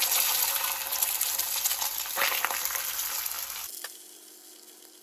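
An egg frying in hot oil in a bare, unseasoned 1960s BSR cast iron pan: a loud sizzle with some crackles as it hits the oil. The sizzle drops suddenly to a much quieter hiss about four seconds in.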